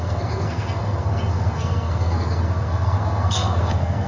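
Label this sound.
whistling duck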